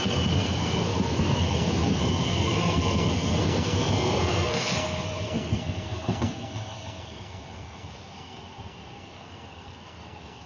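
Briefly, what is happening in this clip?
Z 50000 Francilien electric train pulling out: a steady rumble of wheels on rail under a whine from the electric traction motors that slides in pitch, with a few sharp clicks from the running gear.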